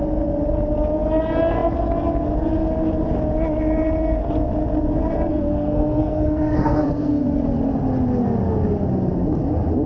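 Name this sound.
motorcycle engine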